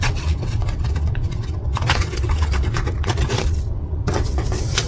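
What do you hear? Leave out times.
Scissors cutting a doily: a run of quiet, short, irregular snips.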